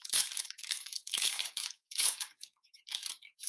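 Foil wrapper of an Upper Deck Trilogy hockey card pack being torn open and crinkled by hand, in about five rustles roughly a second apart.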